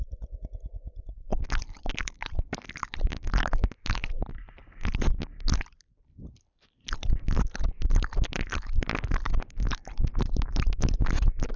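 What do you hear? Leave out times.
Intense close-up wet mouth sounds into a binaural microphone's ear ("ear eating"): dense tongue clicks, smacks and licking crackles in long runs.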